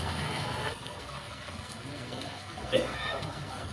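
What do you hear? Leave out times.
A steady low engine-like hum with voices in the background.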